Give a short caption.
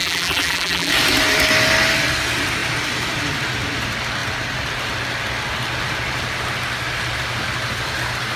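HO scale model freight train rolling over the layout's track: a steady whir of small metal wheels on the rails over a steady low hum.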